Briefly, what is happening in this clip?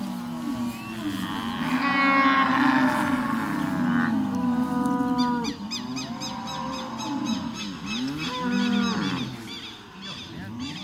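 A bull bellowing over and over while it is held down and castrated: long, low, drawn-out calls.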